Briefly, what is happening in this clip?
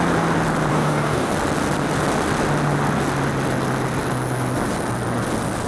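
Onboard sound of the Super Fly model aeroplane's engine and propeller, with rushing air.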